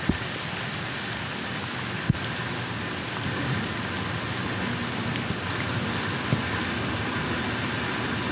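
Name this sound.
train whistle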